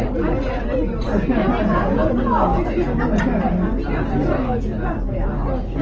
Busy Cafe, Ledbury, Herefordshire, UK - Busy Cafe
Lunch time in a busy cafe. It is warm and we are eating outside in the courtyard.
MixPre 6 II with 2 x Sennheiser MKH 8020s. My home made windjammer is mistaken for a dog under the table, the third time this has happened.